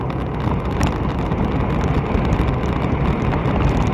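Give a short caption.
Steady rumble of road travel heard from a moving vehicle on a city street, with wind rumbling on the microphone.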